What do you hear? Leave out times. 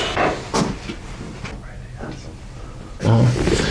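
Thoracic spine adjustment.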